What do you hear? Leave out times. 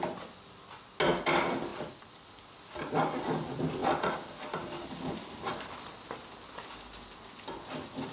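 Crepe frying in a pan on a gas burner.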